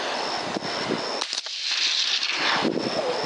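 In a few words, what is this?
rifle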